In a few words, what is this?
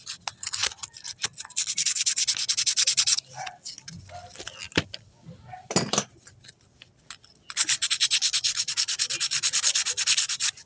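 sandpaper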